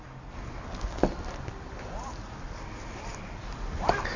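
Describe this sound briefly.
A single strand being drawn out of woven carbon fiber cloth: a faint, zipper-like rasp as the fibre slides through the weave, with a few sharp ticks where it catches. Pulling the strand leaves a straight line along the weave for cutting.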